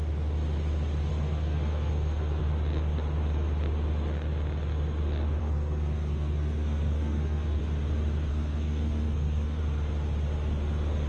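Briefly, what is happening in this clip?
Cessna 172's piston engine and propeller droning steadily in flight, heard from inside the cabin as a loud, even low hum.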